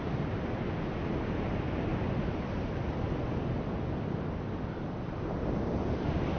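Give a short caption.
Ocean surf.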